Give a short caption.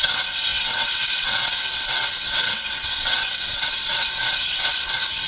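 A few light knocks of wooden blocks being handled.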